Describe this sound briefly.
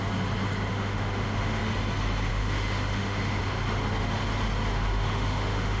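Aquarium pump running: a steady low electric hum under a soft, even hiss.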